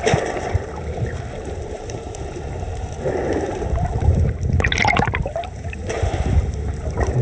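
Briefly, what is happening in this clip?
Muffled underwater water noise from a camera submerged in the sea: a steady low rumble with irregular gurgling and bubbling swells.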